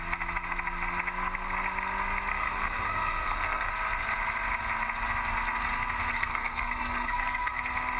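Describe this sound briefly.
1960 Cooper T-52 Formula Junior's engine at racing speed, heard from the cockpit, under a steady rush of noise.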